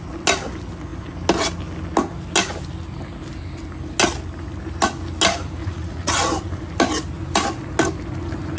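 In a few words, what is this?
stirring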